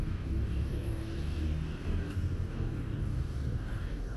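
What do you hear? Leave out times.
Street traffic noise: a steady low rumble of passing cars.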